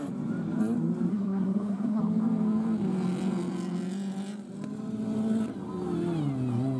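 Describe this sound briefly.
Autocross racing car engine revving hard, its pitch climbing and falling back again many times as the car accelerates and slows around the dirt track.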